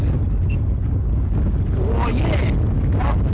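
Steady low rumble of a car on the move, heard from inside the cabin, with men's voices talking over it in the middle.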